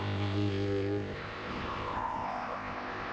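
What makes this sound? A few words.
jet engine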